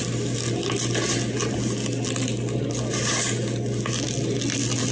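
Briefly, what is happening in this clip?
Gloved hands pressing a breadcrumb coating onto slathered chicken: the thin plastic gloves crinkle and the dry crumbs rustle and crackle in irregular handfuls.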